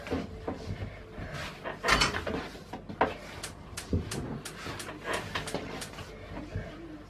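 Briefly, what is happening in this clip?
Irregular knocks and clicks of objects being handled.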